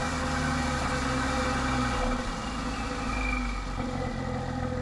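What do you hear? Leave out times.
Exhaust of a BMW 340i's B58 turbocharged 3.0-litre straight-six with a catless downpipe, driven at light throttle with the exhaust valves closed.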